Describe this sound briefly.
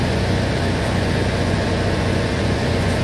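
Sewer inspection truck's engine idling steadily with a low hum, the level and tone shifting abruptly several times.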